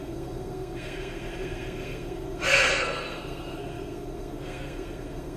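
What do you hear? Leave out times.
Steady low rumble of a car's engine and road noise heard from inside the cabin while driving.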